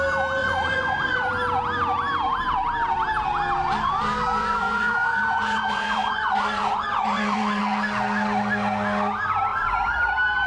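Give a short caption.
Several fire engine sirens sounding at once.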